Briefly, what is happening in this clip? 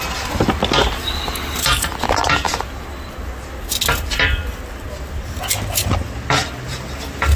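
Knife cutting through coconut meat in the hand, with irregular sharp clicks and knocks as the cut pieces drop into a stainless steel bowl.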